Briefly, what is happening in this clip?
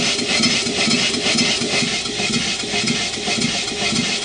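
Large single-cylinder horizontal model steam engine with a slide valve, running smoothly at a steady speed: a fast, even beat with a hiss throughout.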